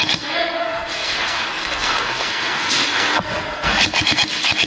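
Airsoft electric guns firing in a large echoing hall: a few quick shots at the start, then a rapid full-auto burst of about ten shots a second near the end.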